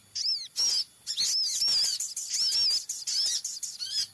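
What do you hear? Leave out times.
Sunbird lure recording: the busy, agitated chattering of konin (kolibri ninja) mixed with sogon calls. It is a dense, unbroken stream of rapid high chirps and trills, several birds overlapping, with a faint low hum under it.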